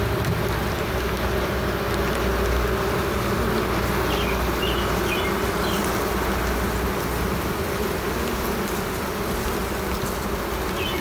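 Steady hum of a mass of honeybees from an opened hive, with a frame crowded with bees lifted out of the box.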